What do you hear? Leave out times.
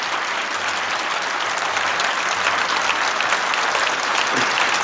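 Large audience in an auditorium applauding.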